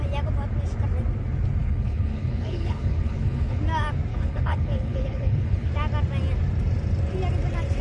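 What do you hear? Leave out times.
Steady low rumble of a car on the move, heard from inside the cabin, with faint voices now and then.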